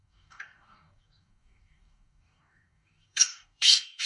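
Black francolin calling: a faint short chirp about half a second in, then four loud, harsh notes in quick succession over the last two seconds.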